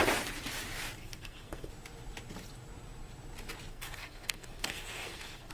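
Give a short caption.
Hands handling self-adhesive foam edge strips and pressing them onto concrete and wood: several longer rasping rubs and peels.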